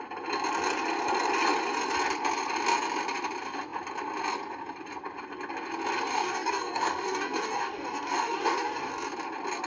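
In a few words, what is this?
roller coaster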